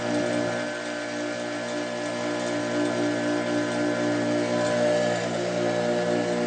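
A Harbor Freight 6-inch bench grinder running at full speed: a steady motor hum with a regular pulsing beat. Its vibration is carried through its base into the steel stand, which the owner puts down to the grinder base touching the metal stand.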